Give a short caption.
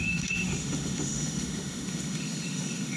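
Birds calling: repeated short chirping phrases and thinner high calls, over a steady low rumble.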